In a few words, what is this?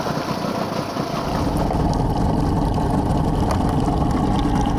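engine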